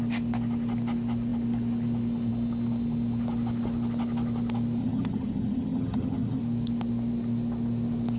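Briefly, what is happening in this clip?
Mother dog panting steadily just after whelping, with a newborn puppy nursing at her belly.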